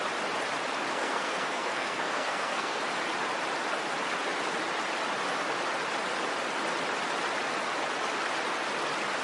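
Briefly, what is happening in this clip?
Waterfall plunging into its pool and a stream rushing down over rocks below it: a steady, unbroken rush of water.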